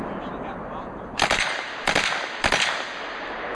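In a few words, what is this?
submachine gun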